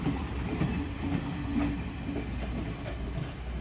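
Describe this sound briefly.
Sri Lanka Railways Class S12 diesel multiple unit with Class S9 coaches pulling out and rolling past: a steady low engine rumble and wheels clacking over the rail joints.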